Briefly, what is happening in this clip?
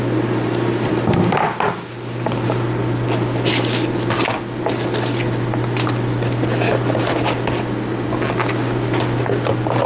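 Hands handling a cardboard tablet box and its packaging: scattered rustles, scrapes and light taps over a steady low hum.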